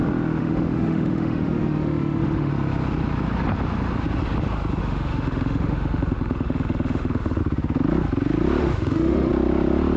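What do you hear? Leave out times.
Dirt bike engine running under way, its pitch rising and falling as the throttle is opened and closed.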